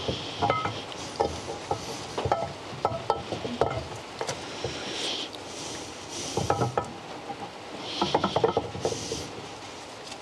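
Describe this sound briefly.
Steel camshaft being slid by hand through the bearing bores of a BMW M20 aluminium cylinder head: irregular light metallic clicks and knocks, with several short scrapes as the lobes and journals catch and rub in the bores.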